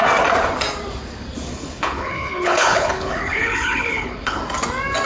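A domestic cat meowing several times, the longest meow rising and falling about three and a half seconds in. A few sharp clicks are mixed in.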